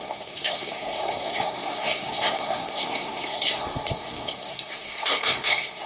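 Pieces of eggplant frying in hot oil in a wok: a steady crackling sizzle. About five seconds in comes a brief burst of sharp metal clacks from a utensil against the pan.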